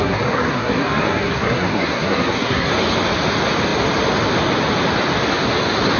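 Ocean surf breaking and washing on a beach, a steady rushing noise.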